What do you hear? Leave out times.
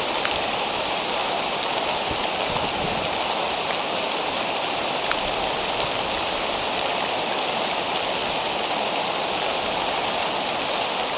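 Steady rain falling around a bald eagle nest camera's microphone.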